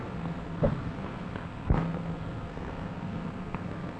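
Steady hiss of an old film soundtrack with no other sound on it, broken by one sharp pop about two seconds in.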